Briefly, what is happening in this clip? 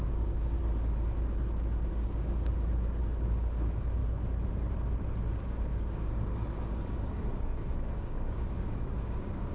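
Steady road noise of a car driving at highway speed: a constant low rumble that holds even for the whole stretch.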